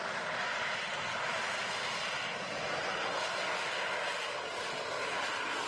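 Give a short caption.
AV-8B Harrier II's Rolls-Royce Pegasus jet engine, a loud, steady roar with high steady tones running through it as the jet flies slowly past.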